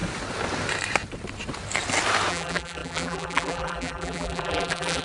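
Rustling handling noise and wind on the microphone, with a few light clicks, while a small perch is unhooked by hand.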